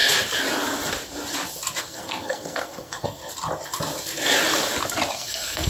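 A dog eating at its food bowl, with soft panting and scattered small clicks of eating. A brief scrape right at the start as the bowl is moved.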